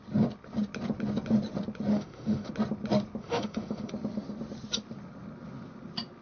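Metal palette knife scraping and spreading oil paint on a painting in a quick run of short strokes, followed by a couple of light ticks as it lifts off.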